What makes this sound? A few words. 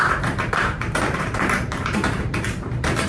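spray bottle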